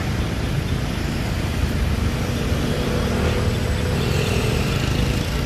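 Steady low rumble of motor-vehicle noise, with a faint hum that comes in about two seconds in and fades out after five.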